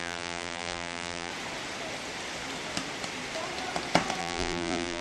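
Steady rain falling, with a single sharp crack about three and a half seconds in.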